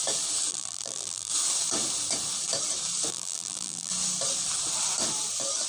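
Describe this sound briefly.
Sliced onions sizzling in oil in a large metal wok while a metal ladle stirs them, scraping and clinking against the pan at irregular intervals.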